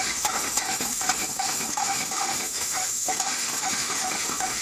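Chopped button mushrooms, onion and peppers sizzling in ghee and oil in a frying pan while being tossed and stirred with a metal spoon. The spoon clinks and scrapes against the pan now and then.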